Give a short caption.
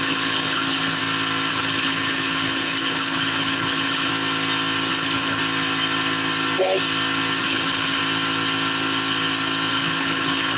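Pressure washer running steadily while a rotary surface cleaner sprays brick pavers: a constant mechanical whine over a steady spray hiss.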